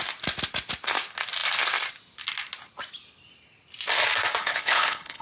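Candy-coated chocolates rattling and clicking inside a clear plastic container as it is handled and opened, then clattering as they pour out onto a pile of candies in a plastic tub about three and a half seconds in. A short pitched tone sounds near the end.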